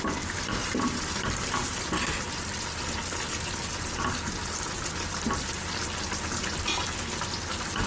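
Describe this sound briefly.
Chicken and mushroom curry sizzling softly in a frying pan.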